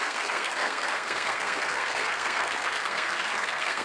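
Audience in a theatre applauding steadily: many hands clapping at once.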